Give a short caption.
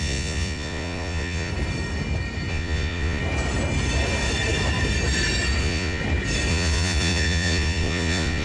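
Train wheels squealing against the rails as the cars roll past.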